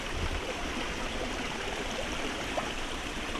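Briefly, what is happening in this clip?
Shallow rocky forest stream flowing and splashing over stones in small cascades, a steady babbling wash of water.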